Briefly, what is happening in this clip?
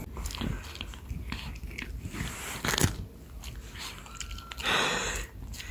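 Chihuahua gnawing and crunching on a whole raw carrot: irregular crunches and chewing, close to the microphone.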